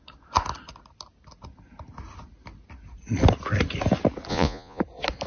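Scattered clicks, knocks and rustles of hands handling test leads and ignition wiring on an outboard's switch box, with a burst of knocks and clicks around three and a half seconds in.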